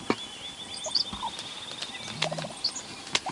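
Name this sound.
turkey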